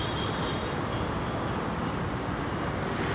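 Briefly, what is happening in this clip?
Steady hum of road traffic with vehicle horns tooting.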